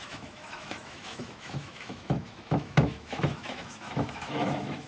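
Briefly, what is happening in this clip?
Irregular light knocks, taps and rustles of hands and a thin wooden rolling pin working sheets of baklava dough over a large aluminium pan and a wooden board.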